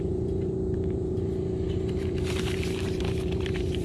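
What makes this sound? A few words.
motor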